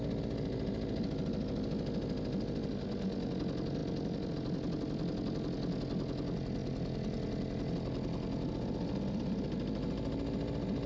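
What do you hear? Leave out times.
Sea-Pro T3S two-stroke outboard motor running on its first start after winter storage.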